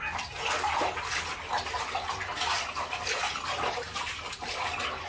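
Hands scooping and splashing water from a plastic washbasin while washing the face, in uneven splashes and sloshes.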